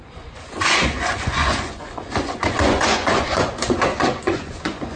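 Plastic casing of a ductless mini-split indoor wall unit knocking and clattering against its steel mounting plate as it is hung. The sharp knocks come in a quick run starting about three seconds in.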